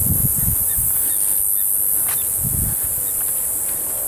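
Outdoor scrubland ambience: a steady high insect hiss, a few faint short bird chirps in the first half, and two brief low thumps on the microphone, one early and one near the end.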